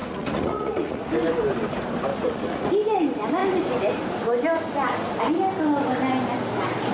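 Voices on a station platform beside a stopped commuter train as passengers get off, with the train's running noise underneath.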